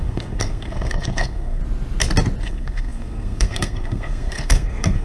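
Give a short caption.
Clay poker chips clicking together as players handle their stacks at the table.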